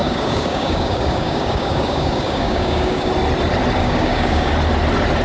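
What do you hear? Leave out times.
Volvo F12 400 truck's diesel engine idling steadily.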